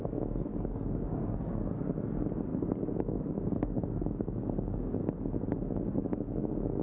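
Distant rumble of a Falcon 9 rocket's nine Merlin first-stage engines in ascent: a steady low rumble scattered with sharp crackles.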